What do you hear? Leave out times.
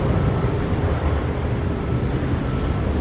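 Jet airliners landing one after another.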